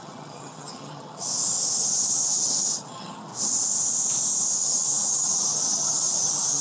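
Blow pen being blown by mouth, a hiss of air spraying color onto a dog's hair. Two blows: a short one about one and a half seconds in, then after a brief pause a longer one of about three and a half seconds.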